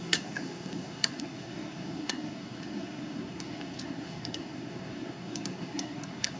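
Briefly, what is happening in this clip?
Small, irregular metallic clicks of a hook pick working the pin stacks of a 6-pin Metal X6V lock cylinder held under tension, about a dozen scattered ticks.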